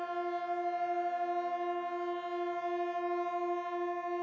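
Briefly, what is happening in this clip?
Ships' horns sounding together in one long, sustained chord.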